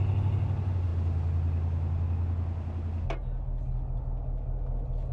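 Lifted mega truck's engine running as it drives through floodwater, with water splashing around its big tyres. About three seconds in, this gives way to a steadier, duller engine and road drone heard from inside the truck's cab.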